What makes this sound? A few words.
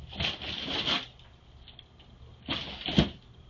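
handling noises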